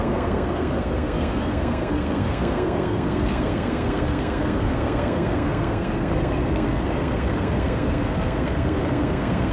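Alco V12 diesel engines of 442 class locomotives running loud and steady as they pass close at walking pace and draw to a stop.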